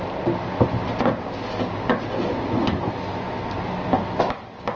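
Wooden spatula scraping and knocking against a nonstick frying pan as beef is stirred in a simmering red-wine gravy. The knocks are sharp and irregular, coming about once or twice a second over a steady hiss.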